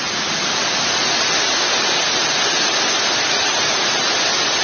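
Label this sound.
falling water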